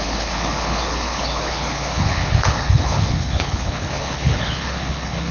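Steady high-pitched insect drone with a few faint chirps over it. Wind buffets the microphone for about a second near the middle, and there is a sharp click about halfway through and a fainter one a second later.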